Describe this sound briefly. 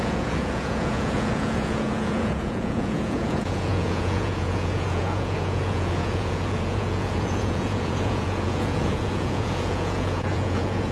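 Steady boat-engine drone mixed with wind and water noise.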